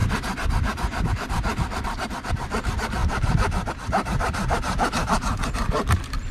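Folding hand saw cutting through a dead, slightly damp tree branch in rapid, even back-and-forth strokes that stop near the end.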